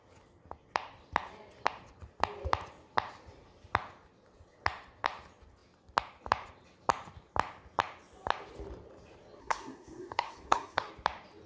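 Silicone pop-it fidget toy bubbles being pressed through with the fingers: a string of sharp little pops, about two a second at an uneven pace.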